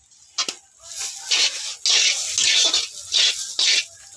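Steel spatula stirring and scraping thick mung dal paste around a kadai in about six quick strokes, starting about a second in; the dal filling is being cooked down dry.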